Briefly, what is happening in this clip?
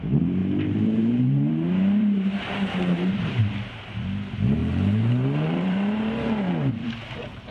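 Off-road 4x4's engine revving hard in repeated surges as it is driven over rough ground, the pitch climbing and falling again several times.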